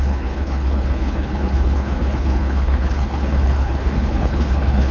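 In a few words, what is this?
vehicle engine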